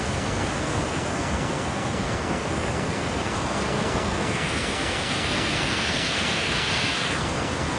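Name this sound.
rushing noise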